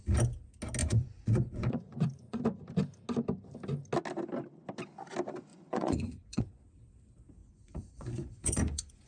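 Adjustable wrench clinking and scraping on the metal nut of a braided supply hose as it is snugged onto a plastic feed water adapter. A quick run of sharp metallic clicks and knocks, a pause, then a few more near the end, the loudest about eight and a half seconds in.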